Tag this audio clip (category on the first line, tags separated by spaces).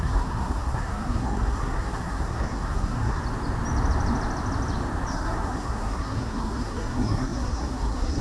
Soundscapes > Nature
natural-soundscape soundscape alice-holt-forest raspberry-pi nature meadow field-recording phenological-recording